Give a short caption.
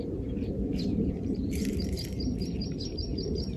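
Water splashing and sloshing as hands rinse an opened freshwater pearl mussel in shallow water, with small clicks and splashes throughout.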